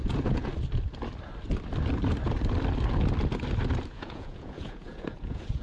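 Mountain bike riding fast down a wet dirt trail: wind buffeting the microphone over tyre noise, with the bike clattering and rattling over bumps. It eases for a moment about four seconds in.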